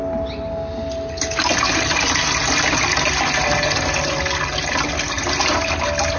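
Water poured from a plastic jug and splashing steadily over a strainer basket of gold-plated circuit-board fingers, rinsing off the leftover acid solution. The pour starts about one and a half seconds in.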